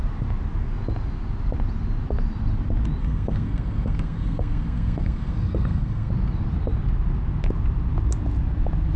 curved wooden bridge, shoseien, kyoto - steps